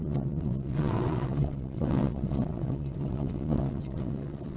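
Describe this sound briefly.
Car interior noise while driving on a frozen, snowy road: a steady low engine and tyre rumble with a few louder surges of road noise.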